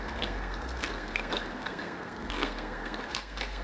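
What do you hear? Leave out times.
Crinkling of a plastic bag of kettle corn being handled, with kettle corn being chewed: an irregular run of sharp crackles and clicks.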